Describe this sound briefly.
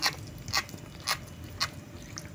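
Kittens chewing sticky steamed shark meat.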